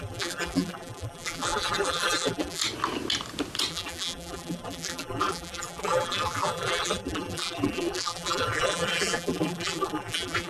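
Close-miked chewing and biting of steamed buff (water-buffalo meat) momo dumplings dipped in spicy achar: a dense run of mouth smacks and clicks, several a second.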